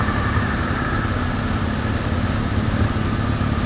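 Motorcycle engine idling steadily with a low, even hum.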